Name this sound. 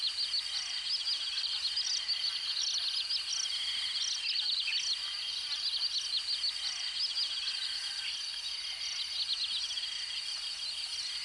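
insects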